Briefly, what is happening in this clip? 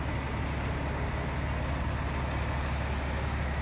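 Heavy diesel truck engine idling steadily, a low even rumble.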